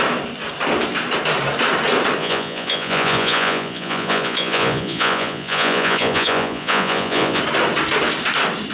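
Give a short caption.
Many light metal clicks and taps as a bolt-on metal heel guard is handled, positioned and screwed onto a motorcycle's frame with an Allen key.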